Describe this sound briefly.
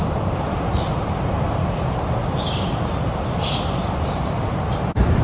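Wild birds calling in the trees.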